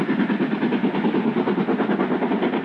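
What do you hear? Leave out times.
LMS Stanier 'Black Five' 4-6-0 steam locomotive working hard.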